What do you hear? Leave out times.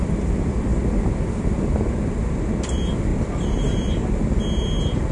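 Coupled PCC trams heard from the cab: a steady low rumble.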